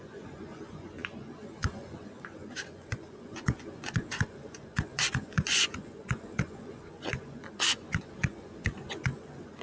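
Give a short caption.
Stylus tapping and scratching on a tablet screen during handwriting: irregular sharp clicks as the pen tip meets the screen, with short scratchy strokes between them.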